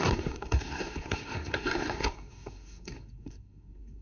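Paper envelope rustling and crinkling as hands open it and pull out a trading card: a burst of noise right at the start, then scattered crackles that die away a little after two seconds.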